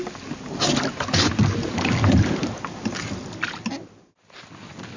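Rowboat being rowed: the oars working in their metal oarlocks, with uneven knocks and strokes through the water. The sound fades out about four seconds in.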